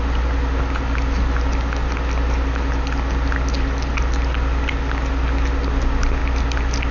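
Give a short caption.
A cat chewing and lapping wet food from a paper bowl, close-miked: a continuous run of small wet clicks and smacks. A steady low hum runs underneath.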